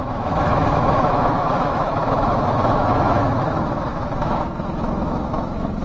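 Kawasaki Versys 650 motorcycle underway at road speed: a steady rush of wind and road noise over the engine's low drone.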